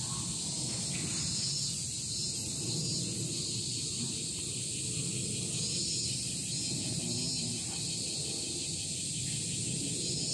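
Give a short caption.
Insects shrilling: a continuous high buzz with a pulsing rhythm running through it, over a low background rumble.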